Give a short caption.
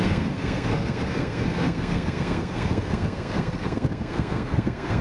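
Cabin sound of a 2012 Mini Cooper S at speed, its 1.6-litre turbocharged four-cylinder engine under load, heard under heavy wind and road noise. The engine's pitch rises and falls faintly as the car accelerates and slows.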